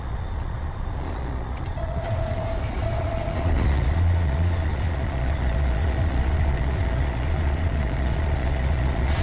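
Caterpillar C15 inline-six diesel truck engine catching and starting about three and a half seconds in, then idling steadily; it is the first start after a partial rebuild with the oil system pressure primed. A steady high whining tone runs alongside from about one and a half seconds in.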